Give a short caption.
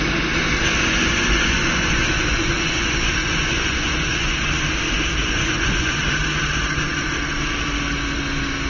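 Sport motorcycle engine running at speed, its pitch rising and falling gently with the throttle through the curves, with wind rushing over the microphone.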